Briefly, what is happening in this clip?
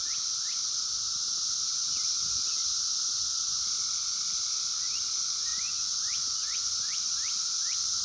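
A dense chorus of 17-year Brood X periodical cicadas (Magicicada): a steady, high-pitched, hissing drone with a lower steady whine beneath it. Short repeated calls and quick runs of rising chirps sound over the chorus now and then.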